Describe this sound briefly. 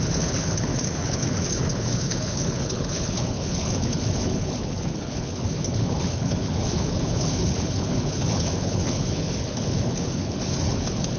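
Lakeshore thunderstorm squall: heavy wind-driven rain beating on a parked vehicle, a steady loud hiss over a deep, gusting wind rumble.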